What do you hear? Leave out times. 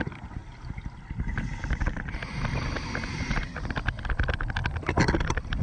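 Scuba regulator breathing heard underwater.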